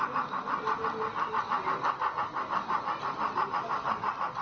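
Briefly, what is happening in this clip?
HO-scale model steam locomotive running with a train of flat cars.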